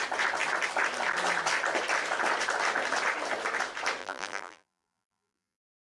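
Applause from a crowd, many hands clapping densely, cut off suddenly about four and a half seconds in.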